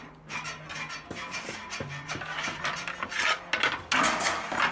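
Roofing slates being handled and cut: a run of irregular clinks, scrapes and sharp knocks of slate on slate and on the cutting machines, over a faint low steady hum.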